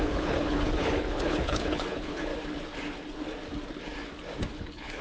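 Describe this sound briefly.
Mountain bike ridden over a dirt trail: tyres rolling, the bike rattling over bumps, and wind rushing over the microphone.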